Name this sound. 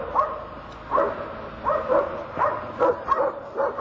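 dog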